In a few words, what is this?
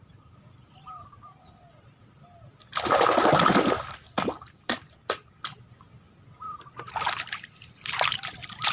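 water splashing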